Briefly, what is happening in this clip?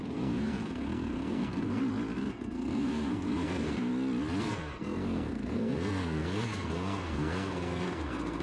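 Yamaha YZ250 two-stroke dirt bike engine revving up and down over and over under load on a steep, rutted trail climb.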